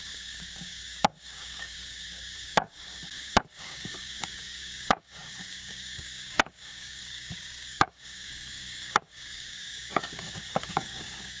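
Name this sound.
knife chopping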